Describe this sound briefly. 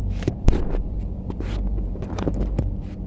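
A few sharp clicks and knocks on a wire pet cage.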